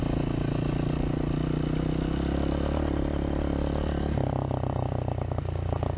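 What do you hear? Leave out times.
Honda CRF230F dirt bike's single-cylinder four-stroke engine running while being ridden, its note rising and dropping again and again as the throttle opens and closes.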